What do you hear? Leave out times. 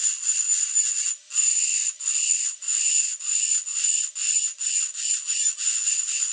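High-speed rotary engraving handpiece grinding wet glass with a stone burr: a steady high-pitched whine over a constant motor hum.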